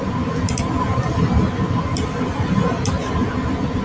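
Computer mouse button clicks: a quick double click, then two single clicks, over faint background hiss with a thin steady hum.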